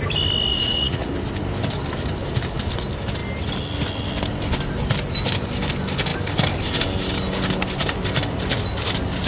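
Hoofbeats of a Thoroughbred gelding trotting on sand arena footing, a run of soft, even strikes.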